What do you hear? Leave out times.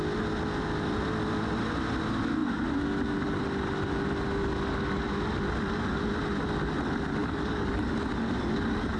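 Trophy truck's race engine running hard at speed, its note rising and falling over and over with throttle and shifts, over a loud, steady rush of driving noise heard from on board.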